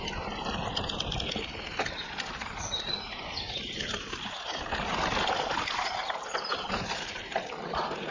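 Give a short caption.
Hardtail e-mountain bike ridden fast over a dirt forest trail: a steady rush of wind on the microphone and tyre noise.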